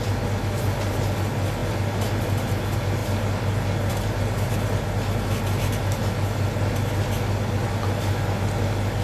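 Steady low hum and background rumble, with faint strokes of a felt-tip marker writing on paper.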